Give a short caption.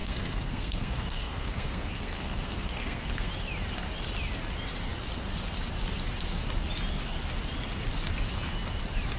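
Steady rain, with many separate drops striking leaves close by over an even hiss.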